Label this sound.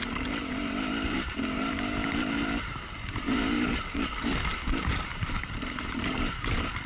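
motorcycle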